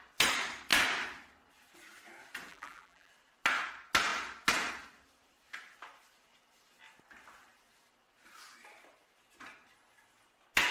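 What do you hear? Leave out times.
Claw hammer tapping the corner joints of a wooden canvas stretcher-strip frame: runs of sharp, light knocks with pauses between, driving the joints together until they sit flush and square.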